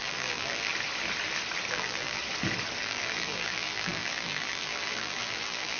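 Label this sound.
frying fish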